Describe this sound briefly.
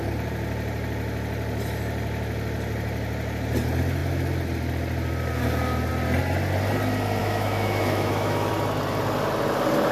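Kubota L3901 tractor's three-cylinder diesel engine running.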